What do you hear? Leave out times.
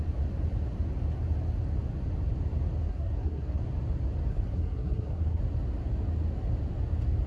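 Steady low rumble of a jet airliner's cabin in flight: engine and airflow noise heard from inside the cabin, even and unbroken.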